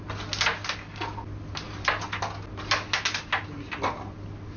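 Carrom striker and carrom men clicking sharply as they are flicked and knock into each other and the board's frame: many quick clicks at irregular spacing, with a faint low hum underneath.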